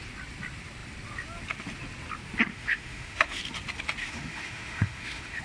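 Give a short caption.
White domestic duck feeding from a plastic bowl of grain: scattered small clicks of its bill in the feed and against the bowl.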